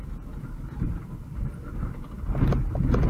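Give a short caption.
UAZ 2206 van's engine running at low speed on a rough dirt track, heard from inside the cab, with the body and loose fittings rattling and knocking over the bumps.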